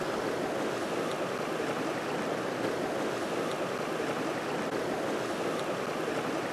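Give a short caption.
Silence.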